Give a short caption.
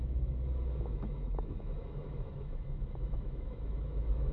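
Car cabin noise while driving.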